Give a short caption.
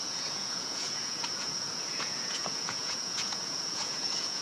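Continuous high-pitched insect chorus holding one steady pitch, with a few faint clicks over it.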